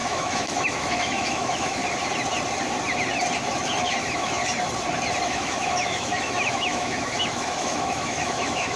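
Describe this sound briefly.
A large flock of broiler chickens in a closed shed: many short, overlapping peeps and clucks over a steady machine hum.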